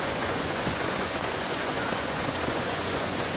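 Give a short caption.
Heavy rain falling steadily on a flooded street, a constant hiss of drops hitting standing water.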